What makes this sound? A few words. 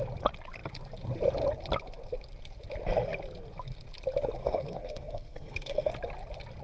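water splashing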